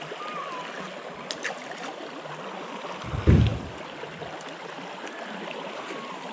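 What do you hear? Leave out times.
Shallow creek water running steadily over rocks.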